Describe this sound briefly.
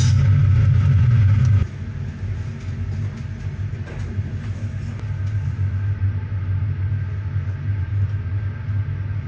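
Kitchen noise at a charcoal grill while skewered fugu milt is handled and grilled.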